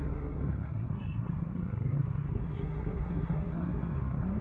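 Motor scooter being ridden, its engine and road noise running steadily, with traffic around.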